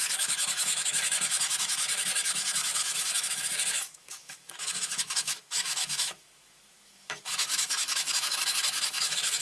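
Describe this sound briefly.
Hardened steel knife blade being hand-sanded wet against abrasive paper on a block, in long runs of rapid back-and-forth strokes broken by short pauses.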